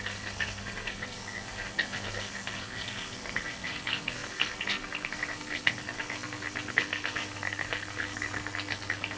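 Coolant circulation system running: a steady low electrical hum from the garden pond fountain pump, with an irregular light patter of coolant trickling over it.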